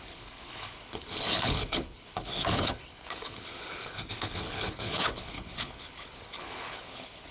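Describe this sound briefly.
Cordless drill boring a ventilation hole into wood. First scattered knocks and handling noises.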